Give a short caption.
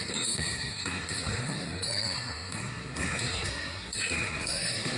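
Basketballs bouncing irregularly on a hardwood gym floor, with sneakers squeaking on the court.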